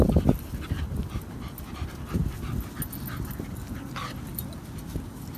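Dogs moving about and sniffing on grass, with faint panting. A brief loud low rumble comes at the very start, then the sound settles to a quieter background.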